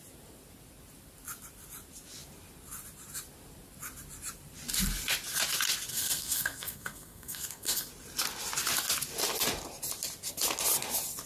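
Kraft paper being handled and torn: a run of sharp, crackly rustles and rips starting about four and a half seconds in, after a few faint marker-on-paper scratches at first.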